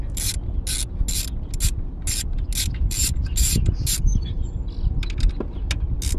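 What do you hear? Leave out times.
Hand ratchet clicking in irregular runs of quick strokes as it backs out the screws holding the ignition control module in the distributor of a 1984 Oldsmobile Cutlass 307 V8. A low, steady background rumble sits beneath the clicks.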